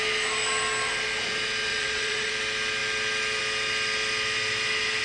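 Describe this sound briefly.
Robotic sand-milling cell running.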